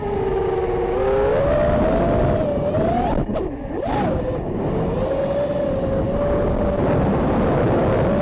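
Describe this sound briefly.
FPV racing quadcopter's brushless motors and propellers whining, the pitch rising and falling with each throttle change, over a constant rush of wind.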